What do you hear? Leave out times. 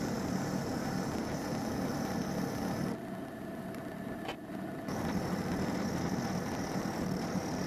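Milling machine running an end mill through a large metal cylinder: a steady motor hum and high whine with the rough noise of the cut.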